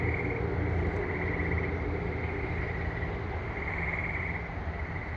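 Trilling insects calling in pulsing stretches that swell and fade, over a low steady rumble.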